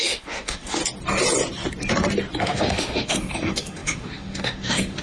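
Close-up wet, sticky tearing and squelching as oily fingers pull strips of spicy braised meat off a sheep or goat head, with many small clicks and two louder tearing bursts.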